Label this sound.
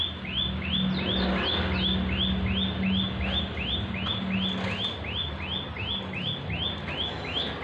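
bird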